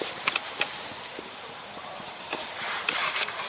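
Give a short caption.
Hoofbeats of a barefoot Spanish Mustang cantering on grass, heard as scattered, irregular thuds.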